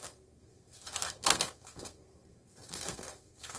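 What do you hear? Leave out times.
Plastic cling film crinkling and crackling as it is stretched over a ceramic bowl and pressed down around the rim, in short crackles on and off.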